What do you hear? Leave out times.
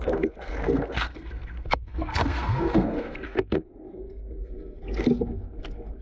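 Sea water churning and bubbling close around a snorkeler's camera as swells push him about on a coral reef. The water comes in irregular surges over a constant low rumble.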